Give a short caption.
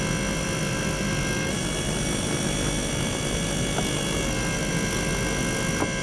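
Ultrasonic cleaning tank running with its small liquid-circulation pump: a steady electric hum and whine made of several high tones.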